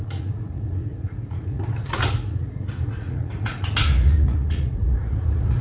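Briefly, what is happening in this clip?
Scattered clicks and knocks of a plastic radio-controlled toy dump truck being handled and turned over.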